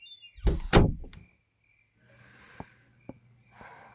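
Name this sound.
door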